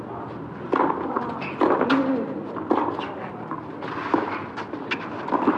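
Tennis rally on a clay court: a sharp crack of racket on ball roughly once a second, with a few softer bounces between the hits, over a hushed crowd.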